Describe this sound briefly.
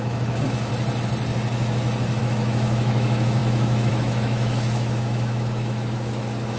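Steady low electrical hum with a faint high whine and hiss, like a running room appliance.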